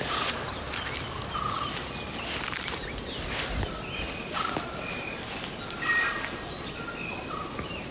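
A steady, high-pitched insect chorus with an even pulse, with short bird chirps here and there and a few faint clicks.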